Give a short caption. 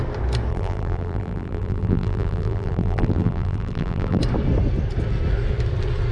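Riding an e-bike: a heavy rumble of wind on the microphone and road noise, with a steady hum and scattered sharp clicks and rattles throughout.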